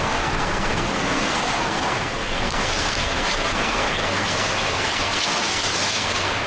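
Steady outdoor hiss of field ambience in bare trees. From about two and a half seconds in there is a run of faint, short, high chirps, like birds calling.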